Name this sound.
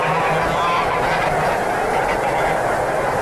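goose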